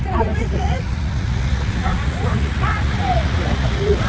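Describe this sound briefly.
A dog barking.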